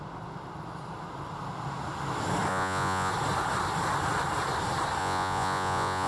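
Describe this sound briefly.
Tohoku Shinkansen train approaching through the tunnel, its rumble building steadily.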